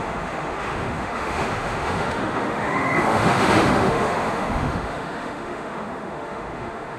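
Rushing white water of a river rapid against the side of an open boat. It swells to its loudest about three to four seconds in as the boat runs past a breaking standing wave, then eases.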